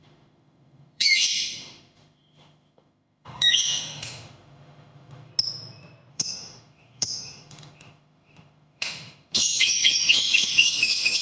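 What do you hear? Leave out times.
Lovebird calling.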